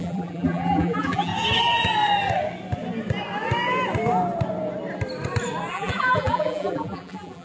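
High women's voices calling and shouting out on a volleyball court, several rising and falling calls, with scattered sharp knocks of a ball bouncing on the hard court.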